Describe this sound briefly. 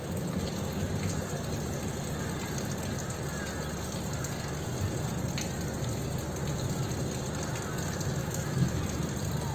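Steady rain during a thunderstorm.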